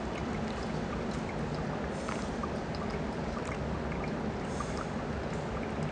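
Hot water poured in a steady thin stream from a gooseneck kettle onto coffee grounds in a V60 dripper: a 75-gram pour in a pour-over brew.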